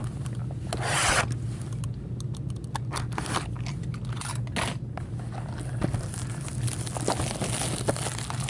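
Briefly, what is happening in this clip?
Plastic shrink-wrap being torn and crumpled off a sealed hockey card box: a run of crackles, rustles and clicks.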